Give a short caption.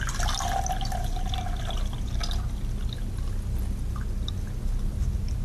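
Water with oil-soaked absorbent granules poured from a glass beaker through a wire-mesh strainer into another glass beaker: splashing and trickling.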